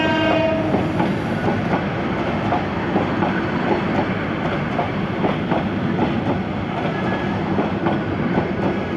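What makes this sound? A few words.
passenger train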